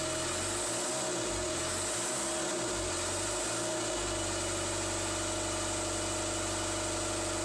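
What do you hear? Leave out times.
Land Rover 200TDi 2.5-litre four-cylinder turbodiesel starting on its first start after two years unused: it fires almost instantly from silence and settles into running steadily.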